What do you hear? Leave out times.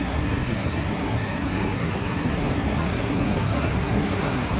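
Ocean surf breaking and washing up the shore.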